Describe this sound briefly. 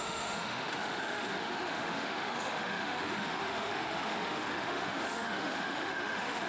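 City transit buses pulling through an intersection and driving away, a steady rush of engine and road noise. Over it runs a whine that slowly rises and falls in pitch, the sound of the Orion VII hybrid's BAE Systems HybriDrive electric drive.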